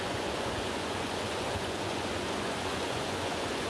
Route du Châtelard, Liddes, Suisse - Torrents DAron in winter
A little river in Wallis (Swiss) under the ice and snow. A cold day -10c (14F). Record with a Zoom and rework at home.